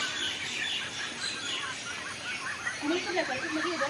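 Wild birds chirping, many short high calls overlapping throughout.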